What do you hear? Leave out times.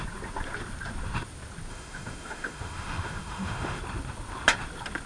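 Water lapping against a small aluminium boat's hull, with low rumbling handling noise.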